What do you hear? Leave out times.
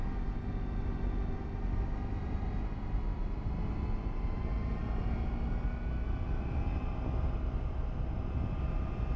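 Honda ST1100's V4 engine running under way at low speed, its pitch drifting gently up and down with the throttle, over heavy wind rush.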